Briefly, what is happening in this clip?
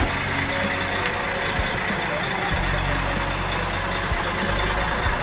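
Diesel coach engines idling in a bus terminal, a steady low hum under a constant din with indistinct voices.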